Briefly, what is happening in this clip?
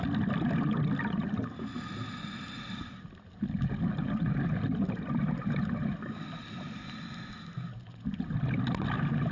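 Scuba diver breathing through a regulator underwater, about six slow breaths.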